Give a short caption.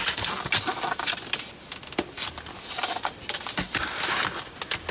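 Hands handling a cardboard board book: faint rustling and scraping with a few sharp taps as the book is lifted and its stiff cover opened.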